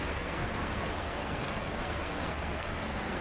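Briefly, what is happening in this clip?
Steady rushing of a stream's flowing water.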